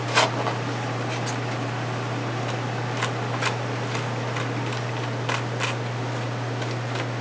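Fingers spreading paint on a paper journal page: scattered soft rubs and taps of the hand on paper, the loudest about two-thirds of half a second in, over a steady low hum.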